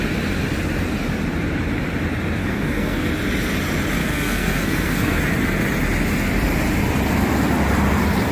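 Steady city street traffic: a low engine rumble with tyre hiss that swells in the middle as vehicles pass.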